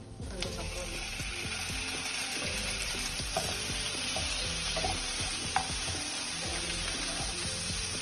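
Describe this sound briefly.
Sliced onions, tomato and garlic sizzling in hot oil in a non-stick pan while a wooden spatula stirs them, with a few sharp taps of the spatula against the pan.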